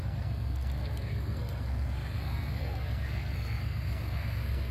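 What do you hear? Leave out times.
Monster truck's engine running with a steady low rumble, with voices of onlookers in the background.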